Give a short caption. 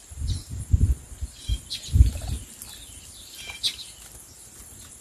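Sparrows giving short, scattered chirps, over intermittent low rumbling gusts of wind on the microphone, which are the loudest thing heard.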